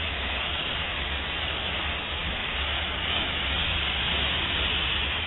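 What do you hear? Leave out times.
Optima DMF steam cleaner's wand spraying steam onto a car's hood, a steady hiss over a steady low hum.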